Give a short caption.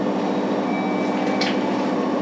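Steady hum inside a stationary JR Kyushu 305 series electric train car.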